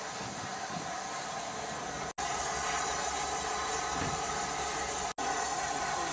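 Steam locomotive No. 34028, a rebuilt Bulleid West Country class Pacific, letting off a steady hiss of escaping steam from around its cylinders. The sound breaks off for an instant twice, and after the first break it comes back louder.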